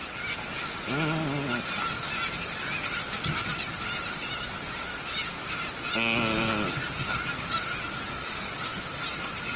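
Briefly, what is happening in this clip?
Snow geese honking.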